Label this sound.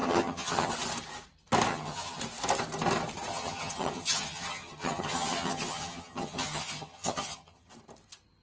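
baking paper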